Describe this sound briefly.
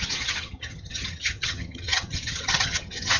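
Small plastic bags of diamond-painting drills being handled, crinkling with irregular light clicks and rattles.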